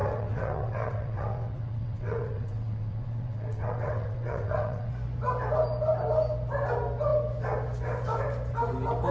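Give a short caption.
Rottweiler panting and sniffing in short spells as it works a scent search, over a steady low hum.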